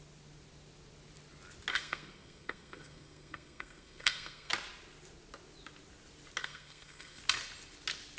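Young red deer stags sparring, their antlers clacking and knocking together in irregular sharp clicks, the loudest about two, four and seven and a half seconds in.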